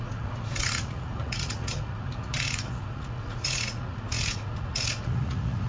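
Socket ratchet clicking in short runs, about eight strokes one every second or so, as it turns down an in-chassis valve spring compressor to compress a valve spring on a Cummins 6BT 12-valve head.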